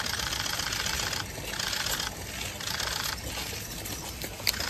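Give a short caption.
City street ambience: a steady low engine rumble of traffic.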